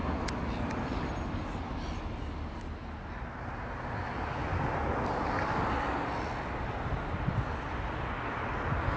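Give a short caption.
Steady outdoor background noise.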